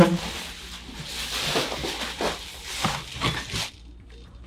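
A person's short, sharp yelp just after the start, followed by a few seconds of breathy, uneven non-speech vocal sounds.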